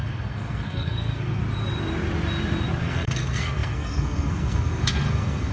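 Steady road-traffic rumble, with a few sharp clicks in the second half.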